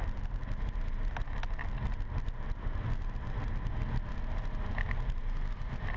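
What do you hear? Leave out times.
Steady, loud low rumble inside the cabin of a BMW M3 E92 on track: the car's V8 engine and road noise, with no clear rise or fall in revs.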